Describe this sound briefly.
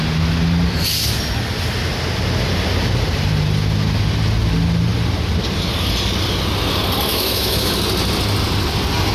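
Steady traffic on a busy multi-lane road: a low rumble of cars, buses and trucks.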